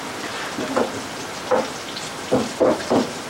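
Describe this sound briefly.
Hot vegetable oil sizzling faintly in the frying pan, with a run of irregular sharp clinks and knocks from kitchen utensils and the pan, about eight in all.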